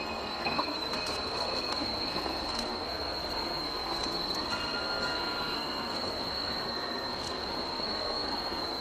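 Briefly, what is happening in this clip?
A gull calling in short runs of high cries over the steady rush of a stream.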